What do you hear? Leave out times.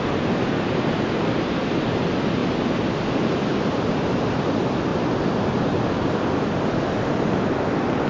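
Steady wash of sea surf breaking along a beach, an even hiss with no distinct swells or breaks.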